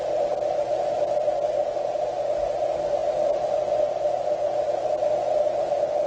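Amplified output of an Aqua-Scope water leak detector's ground microphone set on a concrete floor: a steady, even hiss of water flow in the pipe beneath, centred on one narrow band of pitch.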